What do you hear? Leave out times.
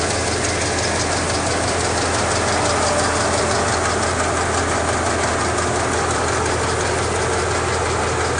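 Sonalika 30x18 multicrop paddy thresher running under load, driven by a 13 HP power tiller's diesel engine: a steady low drone of engine and threshing drum with a dense mechanical clatter over it.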